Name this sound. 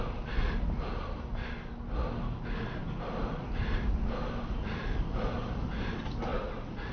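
breathing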